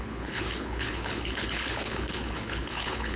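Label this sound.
plastic bag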